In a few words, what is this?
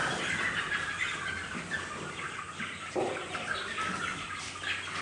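chicken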